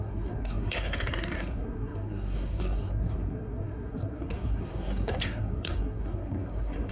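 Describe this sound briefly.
Close-miked eating of grilled chicken: wet chewing and biting with many short mouth clicks and occasional crunches, over a low steady hum.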